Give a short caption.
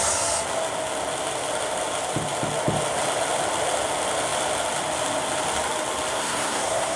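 Dyson vacuum cleaner running with its hose attachment: a steady motor whine and suction hiss, broken now and then by short rattling bursts as crunchy debris is sucked up through the hose.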